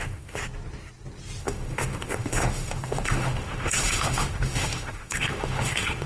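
Mouth sounds of eating soft coconut jelly: biting into it and chewing, a run of short wet smacks and clicks, loudest about three and a half seconds in.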